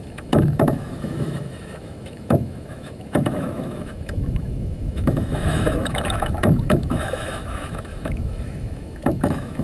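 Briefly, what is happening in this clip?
Kayak paddling: the blades dipping and splashing in the water, with about eight sharp knocks or splashes spread through the strokes and a couple of low rumbling spells early on.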